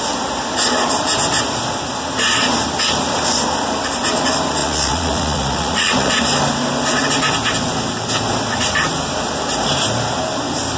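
Charcoal scratching and rubbing on sketchbook paper in faint, irregular drawing strokes.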